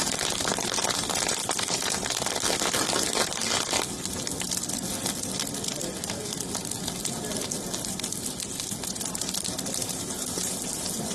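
Burning forest vegetation crackling and popping, dense and loud at first, then thinning to a softer, sparser crackle from about three and a half seconds in.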